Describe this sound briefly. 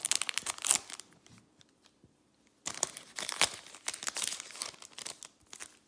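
Foil wrapper of a Panini Donruss baseball card pack crinkling and rustling as the cards are slid out of it. It comes in two spells.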